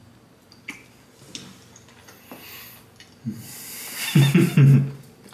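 A man biting into and chewing a taco, with a few faint mouth clicks. About three seconds in comes a loud closed-mouth 'mmm' of enjoyment with breathy exhales through the nose, and it starts again near the end.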